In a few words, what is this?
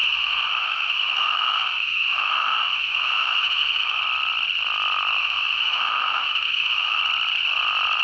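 toad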